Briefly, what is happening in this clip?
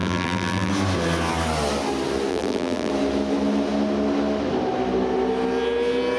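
Sport motorcycle engines at full throttle on a race track's main straight. Their pitch climbs through each gear and drops back at every upshift.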